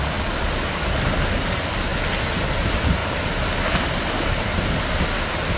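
Steady rushing noise of wind and water, with an uneven low rumble underneath.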